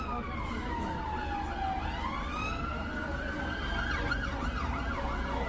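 Emergency vehicle siren wailing in slow falls and rises of pitch, with quicker, shorter sweeps over it, above a rumble of city traffic.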